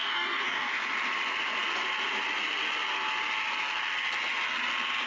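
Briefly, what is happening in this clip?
Model train locomotive's small electric motor and gears running, with its wheels rolling on the rails. The steady mechanical whir has a whine that slowly rises and falls in pitch.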